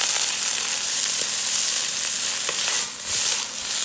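Fresh rice noodles sizzling in oil in a hot wok while a wooden spatula stirs them, with a few faint knocks from the spatula. The sizzle swells briefly about three seconds in as the noodles are tossed.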